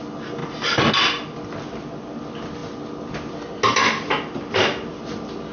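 Cooking spoon clinking against a pan: a sharp clatter about half a second in, then a few quick clinks around three and a half to four and a half seconds in.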